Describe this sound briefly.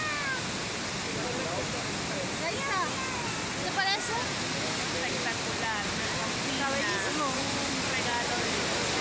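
Large waterfall plunging into a gorge: a loud, steady rush of falling water. Faint voices of people nearby come through now and then.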